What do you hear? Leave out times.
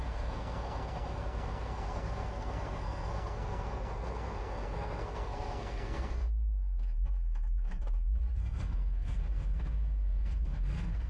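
The International 1800 dump truck's engine running steadily, drawing vacuum for the brake booster while the brakes are bled.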